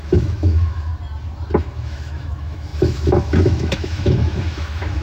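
Plastic agitator of a General Electric top-load washer being turned by hand: a few scattered knocks and rubbing sounds over a steady low hum.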